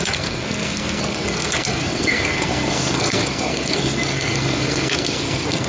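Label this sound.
ice cubes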